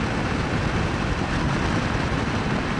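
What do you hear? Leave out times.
Royal Enfield Meteor 350's single-cylinder engine running steadily at cruising speed, mixed with a constant rush of wind noise on the microphone.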